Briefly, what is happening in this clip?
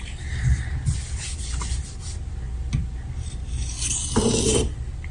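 Knife blade of CruWear steel being stroked across a resin-bonded diamond waterstone.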